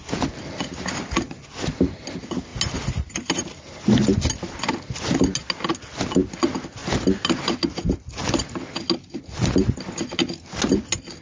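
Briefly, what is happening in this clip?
Metal hand tools clinking and knocking irregularly as a spanner works the bolts of a trailer's brake chamber and disc brake axle.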